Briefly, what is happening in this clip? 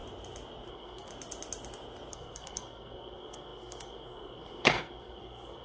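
Small light clicks of metal tweezers tapping against a plastic model kit part while pressing glow tape into place.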